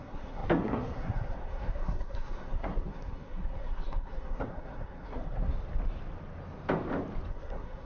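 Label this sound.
metal clanging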